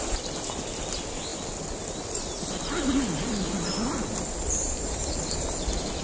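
Outdoor ambience: a steady low hiss with faint, scattered high bird chirps, and a brief low wavering sound a little after halfway through.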